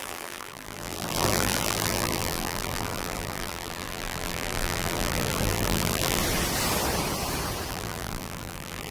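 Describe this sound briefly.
Sea waves breaking and washing in the surf: a loud rushing wash that swells and eases several times.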